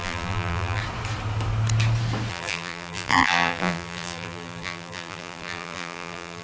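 A brief cluster of sharp clinks of hard objects on crockery, about three and a half seconds in, over a faint low hum.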